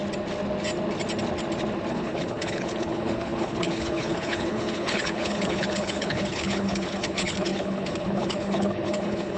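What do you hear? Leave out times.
A motor running at a steady pitch, with scattered faint clicks.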